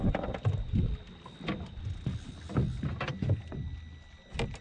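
Irregular knocks and thumps, with a few sharp clicks and a louder knock near the end, as a freshly caught fish is handled.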